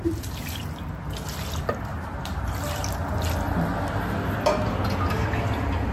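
Water poured from a clear jug into a large steel pot of raw spiced beef, trickling and splashing onto the meat. There is a sharp knock about three-quarters of the way through.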